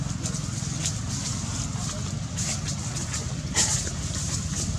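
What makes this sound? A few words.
traffic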